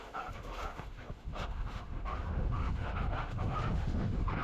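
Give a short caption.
Two dogs play-fighting, making short vocal sounds in quick repeated bursts.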